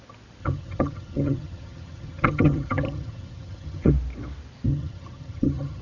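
Water slapping against the plastic hull of a Hobie fishing kayak in choppy sea, a run of irregular thuds a fraction of a second to about a second apart.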